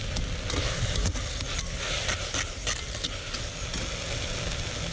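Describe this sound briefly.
Sliced onions sizzling steadily in a hot cast iron cauldron on a wood stove, with frequent scrapes and clicks of tongs and a spatula stirring them against the pot. A low rumble runs underneath for much of the time.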